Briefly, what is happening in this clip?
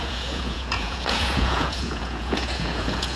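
Ice hockey play at an indoor rink: skates scraping and carving on the ice, with repeated sharp clacks of sticks and puck.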